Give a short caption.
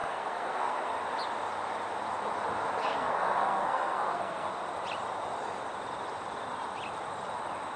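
Rural outdoor ambience.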